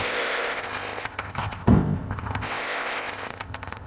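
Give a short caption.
Aerial fireworks: a rapid run of sharp bangs from shells launching and bursting.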